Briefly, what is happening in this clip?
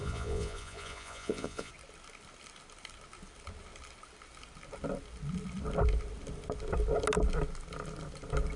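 Underwater sound on a spearfishing dive.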